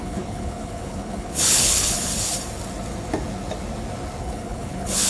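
Two short sizzles, each about a second long, as homemade lemon-juice, salt and water soldering paste boils off against the hot soldering iron tip and transistor case; the second comes as more paste is dabbed on beside the tip.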